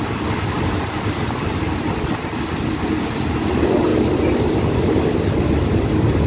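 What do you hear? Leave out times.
Passenger coach of a Thai ordinary train running slowly along a station platform, heard from an open door or window.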